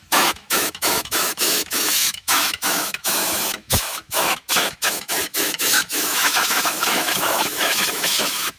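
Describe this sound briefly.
A jet of water from a garden-hose cleaning wand sprays under a lawn mower deck.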